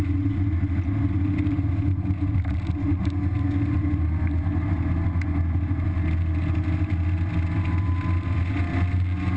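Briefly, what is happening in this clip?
1991 Mazda Miata's stock-exhausted 1.6-litre four-cylinder engine running hard at track speed, heard from inside the cabin, with steady road and wind noise. Its pitch rises in places.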